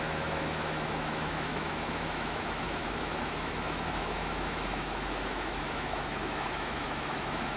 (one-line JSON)
{"title": "金山區三界里, New Taipei City - The sound of water streams", "date": "2012-07-11 07:26:00", "description": "The sound of water streams, At the bridge, Cicadas cry\nZoom H4n+Rode NT4(soundmap 20120711-17)", "latitude": "25.23", "longitude": "121.62", "altitude": "37", "timezone": "Asia/Taipei"}